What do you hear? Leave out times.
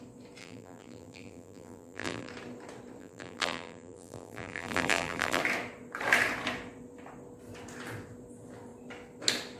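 Hollow plastic building blocks clattering and clicking as they are handled and pressed together, in irregular short bursts, over a faint steady hum.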